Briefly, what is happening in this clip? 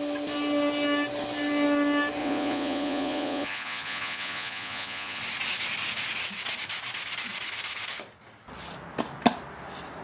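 A table-mounted router runs with a steady whine as a walnut board is fed past the bit to chamfer its edges.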